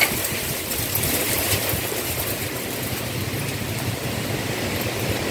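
Wind rustling the leaves of trees, a steady soft rush of noise.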